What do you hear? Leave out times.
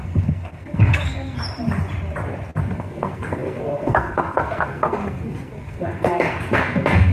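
Table tennis ball clicking.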